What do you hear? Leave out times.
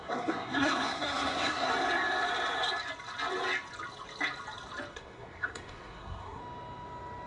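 Toilet flushing.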